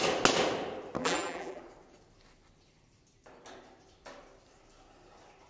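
Hammer striking a centre punch on a steel plate three times in the first second and a half, each blow ringing and dying away. A few seconds later there are fainter scrapes as a divider is set on the metal.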